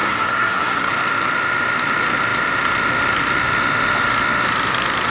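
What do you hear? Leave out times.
Small battery-powered electric baby nail file running with a steady whine while its spinning head files a baby's fingernail.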